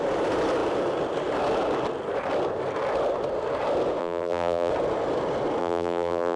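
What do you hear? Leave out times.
Skateboard wheels rolling over rough asphalt, a loud steady roar with faint scattered clicks.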